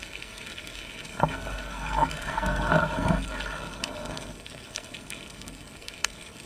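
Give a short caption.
Underwater sound picked up through a diving camera's housing: a steady faint hiss with scattered small clicks.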